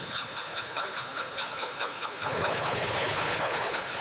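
Twin jet engines of a jet truck running, with a steady high whine; about halfway through a deeper, broader rush of noise sets in and the sound grows a little louder.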